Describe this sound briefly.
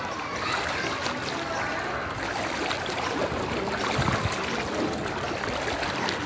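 Floodwater sloshing and splashing steadily as someone wades through a flooded street, with a few louder splashes.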